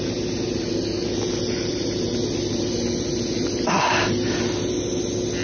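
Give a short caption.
Tow-behind air compressor running steadily, with compressed air hissing through the sprinkler lines.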